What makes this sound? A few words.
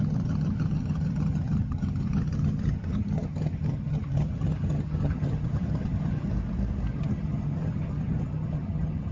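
car engine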